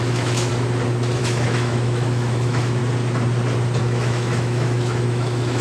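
A steady low mechanical hum with a fainter steady tone above it, and a few faint ticks.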